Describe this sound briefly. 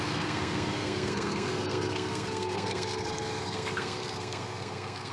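John Deere tractor's diesel engine rising in pitch as the rig pulls away with two trailers in tow.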